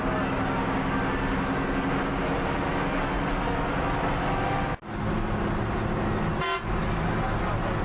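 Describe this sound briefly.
Bus engine and road noise heard from inside the cab of a highway coach during an overtake.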